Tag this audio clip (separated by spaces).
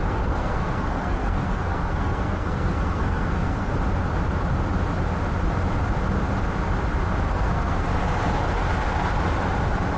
car drive driving engine motor road van vehicle volkswagen wind